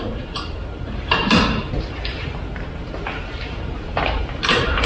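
Hand pop-rivet gun being squeezed to set a rivet: a string of short, sharp metallic clicks. The two loudest come about one and a half seconds in and near the end.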